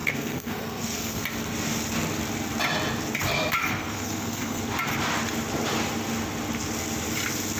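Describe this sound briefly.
Sliced shallots sizzling in hot oil in a wok, stirred with a metal spatula and ladle that scrape and clink against the wok many times.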